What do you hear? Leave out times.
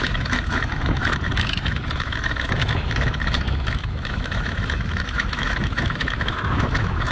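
Wind rushing over the microphone of a camera on a mountain bike as it rolls along a rough, stony dirt trail: a steady low rumble with frequent small rattles and knocks from the bumps.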